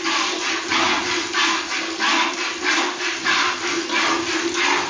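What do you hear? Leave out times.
A cow being milked by hand.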